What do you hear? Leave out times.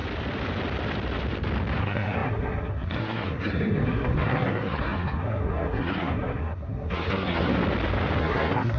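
A continuous din of battle: gunfire and explosions over a heavy low rumble, with brief lulls now and then.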